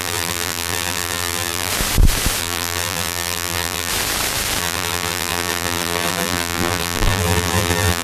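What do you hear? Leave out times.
Steady hiss and hum of an old film soundtrack, with a few scattered clicks and pops.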